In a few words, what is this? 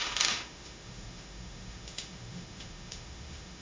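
Lego bricks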